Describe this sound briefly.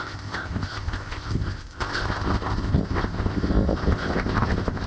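Mountain bike descending a trail at speed: wind rushing over the microphone, with tyres rolling on dirt and a steady run of small knocks and clatter as the bike rides over rough ground.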